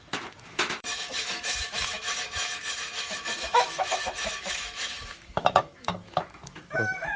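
A rooster crowing in one long call through the first half, then shorter chicken calls and clucks in the second half.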